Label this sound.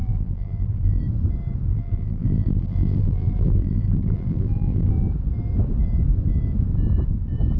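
variometer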